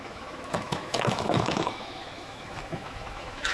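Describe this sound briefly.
A car tyre rolling over and crushing things on asphalt: a few soft cracks as bars of soap are squashed.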